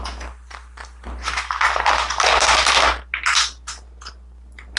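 Plastic food packaging being handled: the empty sauce sachets and a bag of shredded cheese rustle and crinkle in short bursts. The rustling is loudest two to three seconds in, with a few sharp crackles about five seconds in.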